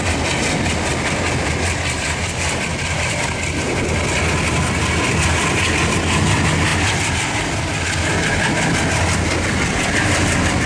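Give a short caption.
Twin WDG-3A ALCO diesel locomotives' 16-cylinder engines running as they haul a train slowly past. The sound grows steadily louder as they draw near.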